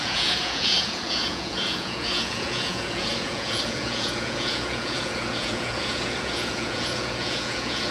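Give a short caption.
Bobst Mistral 110 folder-gluer running at production speed: a steady mechanical hum of belts and rollers with a rapid, regular ticking as the cartons pass.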